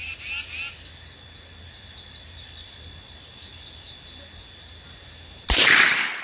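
A single shot from a Henry youth .22 lever-action rifle a little under five and a half seconds in: a sharp crack with a short echoing tail that dies away within about a second.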